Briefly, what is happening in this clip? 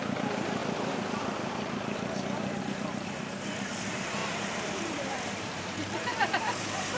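Classic cars driving slowly past one after another, engines running, with spectators chatting.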